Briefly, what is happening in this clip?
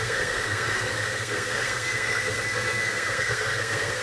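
Harsh noise wall: a very loud, unchanging wall of dense distorted static, with a steady low hum underneath and a thin high steady tone on top.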